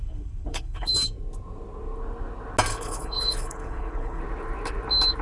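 Bajaj Majesty induction cooktop's touch panel giving several short high beeps as its keys are pressed, and a steel pot set down on the glass top with a sharp clink about three seconds in. After that the cooktop runs with a faint steady hum.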